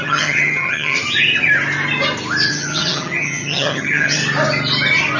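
Many caged songbirds singing and chirping at once, a dense overlap of short whistled phrases that rise and fall in pitch, with a low steady hum underneath.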